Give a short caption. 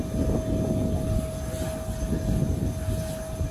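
Airbus A350-1000's Rolls-Royce Trent XWB-97 turbofans running at taxi power as the airliner rolls past: a steady low rumble with a held whine over it.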